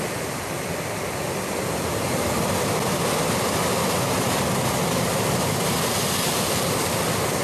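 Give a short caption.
Sea surf breaking against a rocky shore.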